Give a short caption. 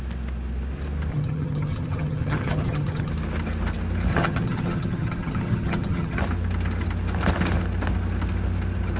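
1997 Land Rover Defender 90's V8 engine running as the truck drives over a rough dirt construction road, heard from inside the cabin, with scattered knocks and rattles.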